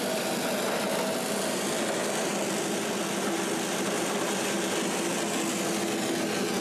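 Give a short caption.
Godwin CD500M Dri-Prime diesel-driven pump set running steadily: a loud, even engine and pump sound with a few steady tones, holding constant throughout.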